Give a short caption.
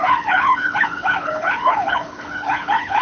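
A group of coyotes howling together: many overlapping, wavering calls that rise and fall quickly.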